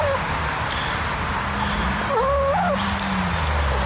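Domestic hens giving soft, wavering calls: one right at the start and another a little past halfway, over a steady low background hum.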